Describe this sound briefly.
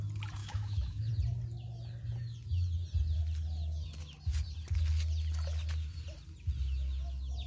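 Shallow muddy water sloshing and splashing irregularly as a man wades and gropes through it with his hands, feeling in the mud for snails and crabs, over a constant low rumble.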